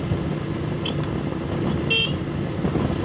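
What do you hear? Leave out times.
Motorcycle engine running steadily at cruising speed as the bike rides along the road.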